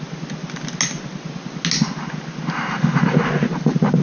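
Two sharp clicks, about one and two seconds in, then a soft crackling sizzle from about three seconds in as an aspirin tablet starts to melt under a hot soldering iron pressed onto an enamelled motor wire.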